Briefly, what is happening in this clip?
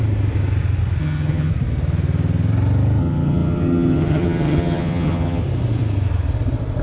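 Honda CB500F's parallel-twin engine running as the bike is ridden slowly.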